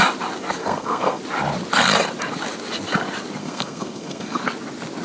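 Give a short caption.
Two Briards play-wrestling in snow: faint scuffling with short dog noises.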